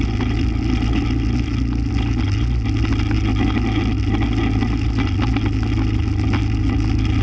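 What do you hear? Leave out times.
ATV engine running steadily while ridden over rough grass.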